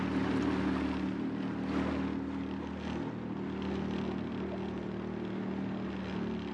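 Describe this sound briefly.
Small open tour boat's engine running steadily under way.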